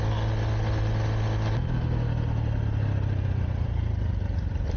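Honda Super Cub's small single-cylinder engine running steadily, its note shifting about two seconds in.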